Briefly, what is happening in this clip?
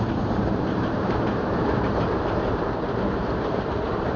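Kurobe Gorge Railway's narrow-gauge train running steadily, an even, loud rolling noise of its wheels on the rails heard from on board.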